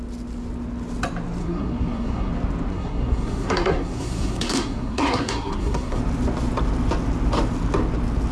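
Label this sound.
kitchen equipment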